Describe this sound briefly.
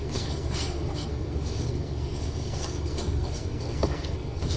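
Silicone pastry brush dabbing and sweeping egg wash over a filo pastry sheet: a faint papery rustle in quick strokes.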